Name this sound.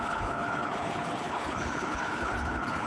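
electric motorcycle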